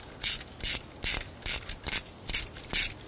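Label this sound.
ratchet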